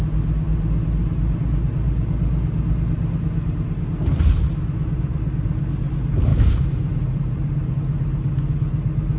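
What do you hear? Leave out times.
Steady low rumble of a car driving, its engine and tyres heard from inside the cabin.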